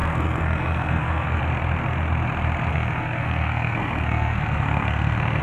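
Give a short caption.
Farm tractors' diesel engines running steadily while dragging levelling blades through loose sandy soil.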